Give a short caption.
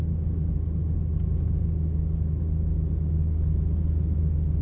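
Car cabin noise while driving.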